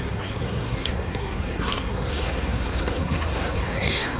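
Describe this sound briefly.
Small splashes and trickling of lake water as hands move in the shallow margin and the landing net, a few sharp little splashes standing out, with birds singing in the background.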